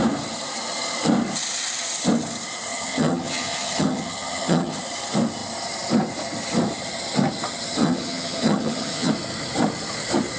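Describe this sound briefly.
Southern Railway S15 class 4-6-0 steam locomotive No. 847 pulling away with its train.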